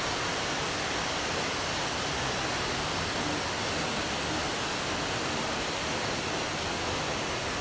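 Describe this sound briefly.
Waterfall pouring over rock into a pool: a steady, even rush of falling water.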